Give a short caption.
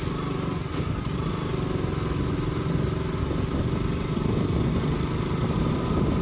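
Motorcycle engine running steadily.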